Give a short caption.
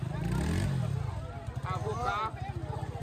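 A motorcycle engine running close by, its pitch rising and falling a few times as it is revved, with market voices chattering around it.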